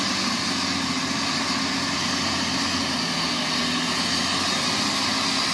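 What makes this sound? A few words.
truck engine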